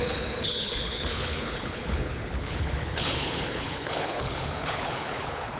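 Pickup basketball game on a gym's wooden floor: the ball bouncing and players running, with a few short high squeaks, in a large echoing hall.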